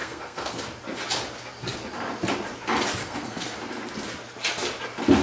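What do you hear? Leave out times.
Sounds of a young Deutsch Drahthaar, with short knocks at irregular intervals.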